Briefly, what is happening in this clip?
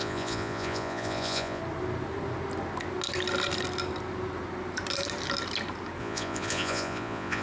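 A metal spoon stirring ice cubes and jelly strips in a bowl of iced drink: irregular clinks and clicks of ice and spoon against the bowl, with liquid swishing.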